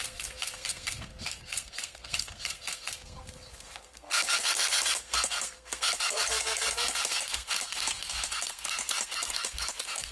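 Airsoft guns firing: a steady run of sharp shots, about four or five a second, that turns denser and louder about four seconds in.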